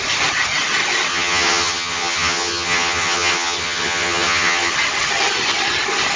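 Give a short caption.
Angle grinder fitted with a sanding drum, running steadily as it sands the rim of a wooden vase: a constant high hiss of abrasive on wood over a faint steady motor tone.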